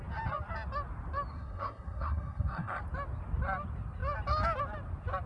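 A flock of geese calling in flight: many short, repeated calls from several birds at once, overlapping with one another.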